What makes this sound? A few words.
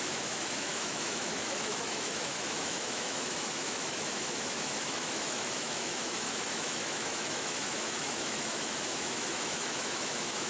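river rapids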